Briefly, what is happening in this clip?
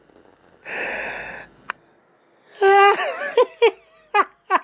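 A man laughing.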